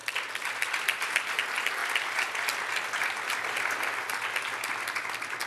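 Audience applauding: dense clapping that starts at once and thins out near the end.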